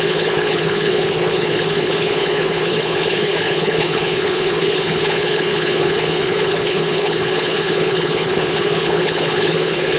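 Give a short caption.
An engine running steadily at a constant pitch, with faint clicking in short runs now and then.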